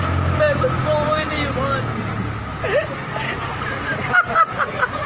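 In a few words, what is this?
jeepney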